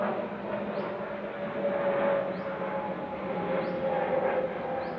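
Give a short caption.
A steady motor-like hum whose pitch slowly falls, over a background hiss.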